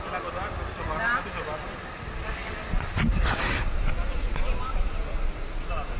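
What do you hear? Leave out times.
Knocks and a low rumble from a handheld camera being moved.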